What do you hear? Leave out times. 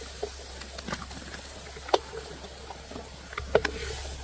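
Irregular light clicks and taps, a few louder ones standing out, over a faint steady hiss.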